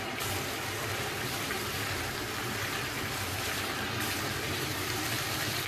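Chopped vegetables, ground meat and kidney beans sautéing in a frying pan, a steady sizzle as they are stirred with a wooden spoon.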